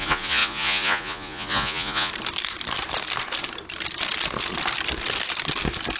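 Fingers picking and tearing at a foil-lined cardboard door of a Hotel Chocolat advent calendar and crinkling the foil around the chocolate inside: a dense run of crackles and sharp snaps.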